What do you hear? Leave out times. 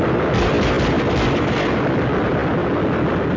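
Battle soundtrack of gunfire and explosions: a continuous din of firing.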